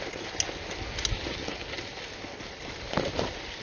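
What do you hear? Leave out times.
Bicycle tyres rolling over a dirt road: a steady gritty noise.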